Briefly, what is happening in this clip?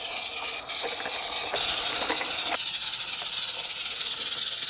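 A 16mm-scale garden railway train running along 32mm-gauge track: a steady rolling noise from the wheels on the rails with high-pitched singing tones over it, growing a little louder as it passes close.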